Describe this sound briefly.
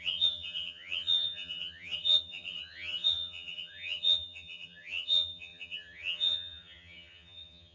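A songbird calling in bouts. Each bout opens with a loud, sharp note.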